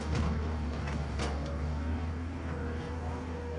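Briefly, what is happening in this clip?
Caterpillar 320B hydraulic excavator's diesel engine running steadily with a low drone as it digs dirt, with scattered sharp clanks and knocks from the bucket, soil and rocks.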